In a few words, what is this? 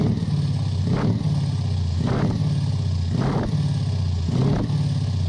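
truck engine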